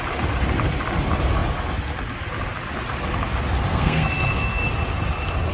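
Steady low rumble of city street traffic, with a thin high-pitched whine from about four seconds in that lasts a second and a half.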